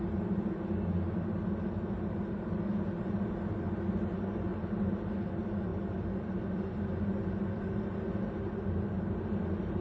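A steady low rumbling drone that does not change, with no distinct events.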